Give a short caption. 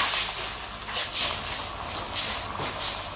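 Food sizzling and crackling as it fries in a pan, with many sharp pops over a steady hiss.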